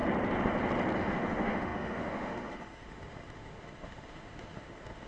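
Steady noisy hiss of an old film soundtrack, fading away over the first three seconds and leaving a faint hiss.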